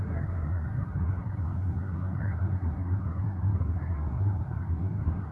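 Steady low outdoor rumble of background noise, with a few faint short calls above it.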